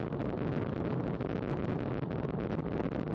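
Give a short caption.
Steady wind rush buffeting a Garmin VIRB action camera's microphone, mixed with road noise, on a road bike moving at about 23–25 mph.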